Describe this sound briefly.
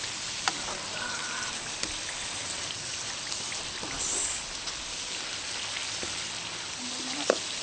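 Pineapple sambal sizzling steadily in a wok as the thick sauce cooks down to doneness, with a few sharp clicks of the wooden spatula against the pan as it is stirred.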